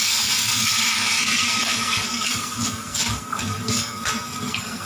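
Pork, chilies, ginger and onion sizzling in a wok while being stirred with a spatula. The sizzle fades after about two seconds, leaving scattered clicks and scrapes of the spatula against the wok.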